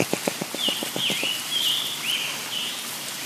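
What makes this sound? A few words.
bird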